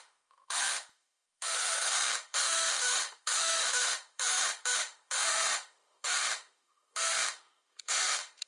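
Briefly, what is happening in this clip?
Small double-resonant solid-state Tesla coil (DRSSTC) firing sparks in many short on-off bursts. Each burst is a loud, steady-pitched buzz that starts and cuts off abruptly, with brief pauses between bursts.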